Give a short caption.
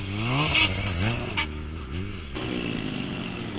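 Sport motorcycle engine revved up and down over and over.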